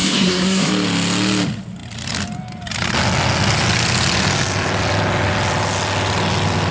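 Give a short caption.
Mega mud truck's engine running hard as the truck drives through the dirt and mud.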